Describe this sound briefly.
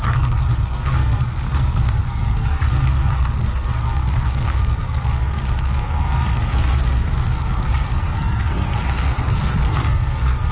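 Steady wind rush buffeting the microphone, with tyre and road noise, from a road bike ridden at speed.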